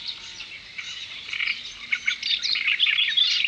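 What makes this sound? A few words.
songbirds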